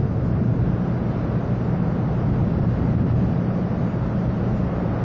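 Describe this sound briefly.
Steady low rumble with hiss: the distant sound of the Space Shuttle's solid rocket boosters and main engines climbing away, heard from the ground.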